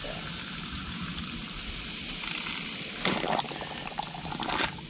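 WD-40 being squeezed from a plastic squeeze bottle into an aerosol can through its open brass Schrader valve stem: a faint pouring sound, with two short, louder bursts of hiss about three and four and a half seconds in.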